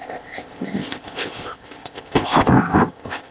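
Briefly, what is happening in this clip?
Plastic shipping mailer crinkling and rustling in irregular bursts with a few sharp clicks as it is opened and a cardboard box is slid out of it.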